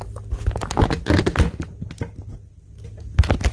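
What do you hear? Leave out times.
Small plastic toy accessories being handled and set down on a wooden tabletop.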